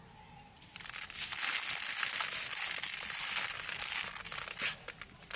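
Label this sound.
dry sand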